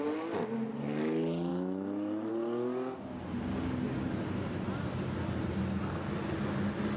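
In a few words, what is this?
car engine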